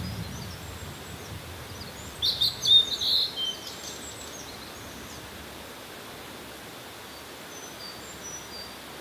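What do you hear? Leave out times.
Blue-and-white flycatcher singing.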